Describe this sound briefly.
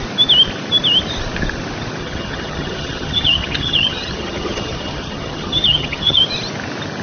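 A bird calling over and over.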